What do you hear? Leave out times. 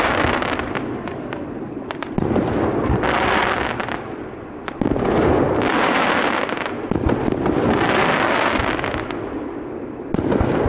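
A fireworks display.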